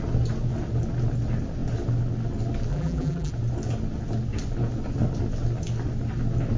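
Fire crackling: scattered small pops and snaps over a steady low rumble.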